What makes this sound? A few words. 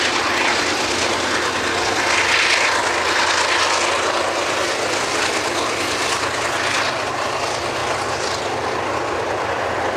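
diesel locomotive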